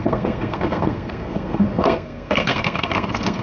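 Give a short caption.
Small plastic burnishing tool rubbing vinyl transfer tape onto an acrylic keychain, with scattered small clicks and taps as the keychain and tape are handled.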